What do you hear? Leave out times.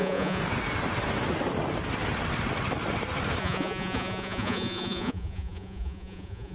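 Lamborghini Aventador's V12 running loud on a street, over road and traffic noise.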